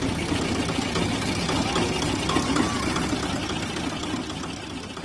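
Engine of a street sugarcane juice crusher running steadily, with faint voices in the background; the sound begins to fade near the end.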